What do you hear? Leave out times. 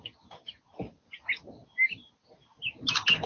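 Young quail chirping: short, high peeps scattered throughout.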